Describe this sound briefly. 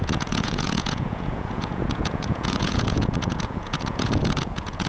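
Wind rumbling on the microphone of a camera riding on a moving bicycle, with dense crackling and rattling clicks from the bike and mount as it rolls over an asphalt path.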